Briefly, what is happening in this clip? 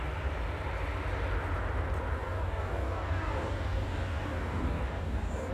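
Distant diesel-hauled container train approaching: a steady low rumble of the locomotive engine.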